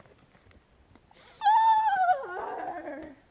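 A loud, high-pitched drawn-out vocal cry about one and a half seconds in, held briefly and then sliding down in pitch and breaking up over about a second and a half.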